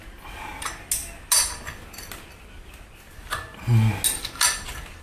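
A few sharp metallic clicks and clinks of hand tools against the camshaft timing pulley and cylinder head as the pulley is turned by hand, the loudest about a second in.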